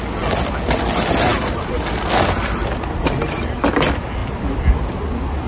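A clear plastic bag crinkling as it is squeezed and handled, with a few sharp clicks around the middle.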